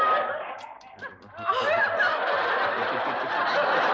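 Studio audience laughing after a punchline. The laughter dies down about half a second in, then a second wave of laughter rises about one and a half seconds in and carries on.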